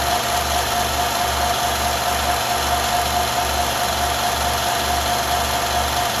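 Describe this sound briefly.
Film projector running: a steady mechanical whir with a constant whine over an even low pulsing.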